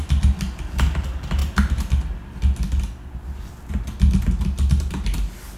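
Typing on a computer keyboard: irregular key clicks with dull thuds as a short sentence is typed, with a brief lull in the middle.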